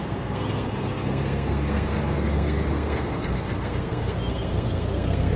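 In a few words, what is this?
freight train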